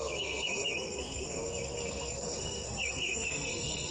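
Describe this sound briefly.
Rain forest ambience: a steady high-pitched insect drone.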